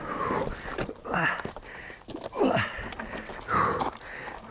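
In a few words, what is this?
breathing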